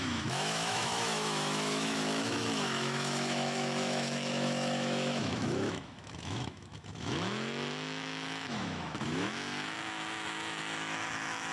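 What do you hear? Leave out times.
Mud bog race truck engine held at high revs.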